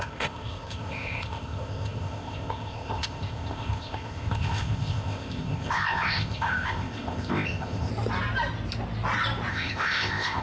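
Domestic fowl squawking and clucking in short bursts, about six seconds in and again around nine to ten seconds in, over a steady low hum.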